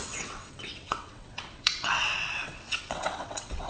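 Raw oyster being eaten close to the microphone: a run of sharp wet mouth clicks and smacks, with a short slurp about two seconds in. Near the end, a knife and oyster shells click together as the next oyster is pried open.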